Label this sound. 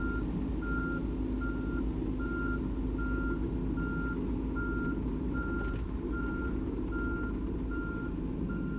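mini excavator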